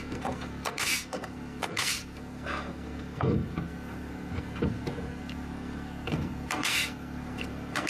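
Pneumatic nail gun firing nails into wooden soffit boards: about half a dozen sharp shots, several in quick pairs, each with a short puff of exhaust air, over a steady low hum.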